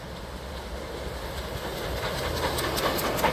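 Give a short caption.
A steam-hauled passenger train passing close by.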